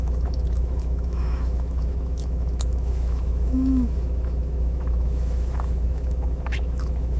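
Close-mic chewing of a burger, with soft mouth clicks, over a steady low hum inside a car. About halfway there is one short, low hum from the throat.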